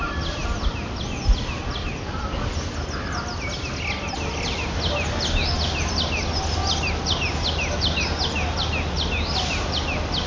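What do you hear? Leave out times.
Country chicken chicks peeping.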